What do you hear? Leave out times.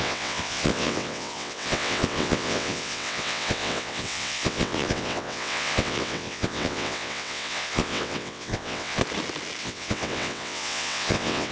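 Fireworks display: a continuous rapid barrage of aerial shells bursting, one sharp bang after another.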